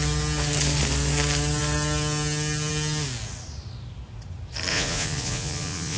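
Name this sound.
string trimmer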